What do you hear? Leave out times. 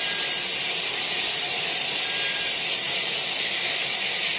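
Log band sawmill running and ripping a wet teak log lengthwise into boards: a loud, steady, rattling whine of the band blade and machinery.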